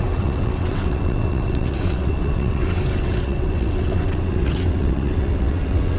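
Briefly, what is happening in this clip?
Heavy diesel dump truck engine running with a steady low rumble, over a thin steady high whine.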